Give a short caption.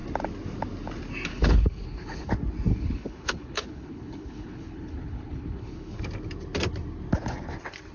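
6.7-litre Power Stroke V8 diesel of a Ford F-350 idling, heard from inside the cab as a steady low rumble, with scattered clicks and knocks.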